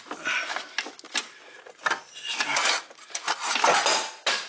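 Irregular metallic clanking and scraping as an A/C compressor is wrestled out between a C5 Corvette's engine and frame.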